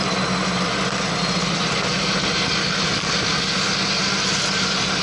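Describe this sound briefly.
A steady engine hum.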